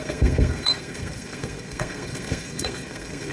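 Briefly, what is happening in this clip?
Milk risotto simmering in a stainless steel frying pan, with a wooden spoon scraping and tapping against the pan as it is stirred.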